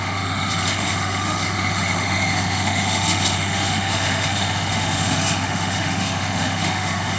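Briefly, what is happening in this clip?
Allis-Chalmers 185 diesel tractor engine running steadily under load as it pulls a hay mower-conditioner, its pitch wavering slightly.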